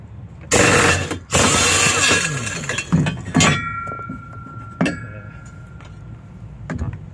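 Air impact wrench hammering twice at the nut of a top-load washing machine's large drive pulley, two bursts of about a second each, with no sign of the nut coming off. Just after them comes a sharp metal clink that rings on for a couple of seconds.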